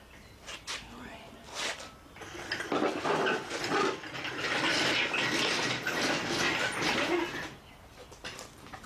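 Metal clanking and rattling from a shop engine hoist and its chain as it is moved with an engine hanging from it, a busy clatter of knocks that swells about two and a half seconds in and dies down near the end.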